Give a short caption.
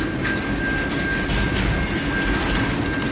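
Freight train wagons rolling past at close range: a steady rumble of steel wheels on rail, with scattered clacks as the wheels cross the rail joints. A thin, steady high-pitched whine runs under it.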